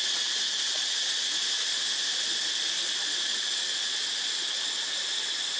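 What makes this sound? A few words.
insects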